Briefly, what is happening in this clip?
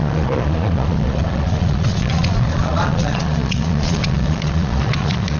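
Stiff scrubbing brush worked over a wet scooter front wheel and tyre, in irregular short scratchy strokes, over a steady low hum.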